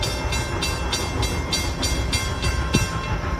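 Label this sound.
steam locomotive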